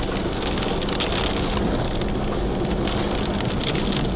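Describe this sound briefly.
Rain and wind beating against a vehicle, a dense, steady rushing noise with a constant low rumble underneath.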